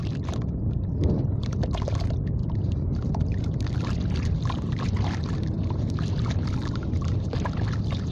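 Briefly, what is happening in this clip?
Wet red sand-cement slab crumbled and squeezed by hand in a steel basin of water: sloshing and splashing with many small gritty crackles, over a steady low rumble.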